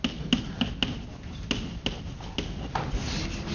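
Chalk writing on a blackboard: a string of faint, sharp taps, with a short soft scrape near the end.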